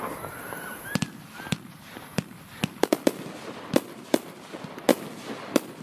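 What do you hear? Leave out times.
Consumer fireworks cake (F2 battery) firing a string of shots with sharp bangs and crackle, a few whistling tones gliding through.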